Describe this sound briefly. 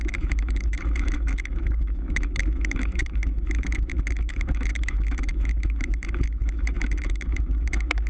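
Mountain bike rolling over ice and hard-packed snow: a constant low wind rumble on the microphone, with frequent small knocks and rattles as the bike goes over bumps.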